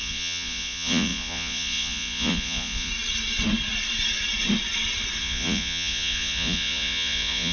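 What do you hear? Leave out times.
BR Standard Class 4 4-6-0 steam locomotive No. 75029 hissing steam steadily.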